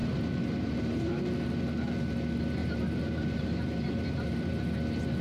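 Airliner's engines running with a loud, steady drone and an even hum, without any change in pitch or level.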